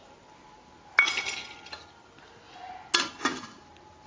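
Steel kitchen utensils clinking: one sharp ringing clink about a second in, then two quicker clanks near three seconds in as a steel plate is set as a lid on a clay cooking pot.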